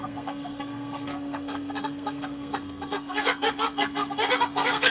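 A hen clucking in agitated alarm at a mongoose by its cage: short calls repeated fast, growing louder and busier about three seconds in.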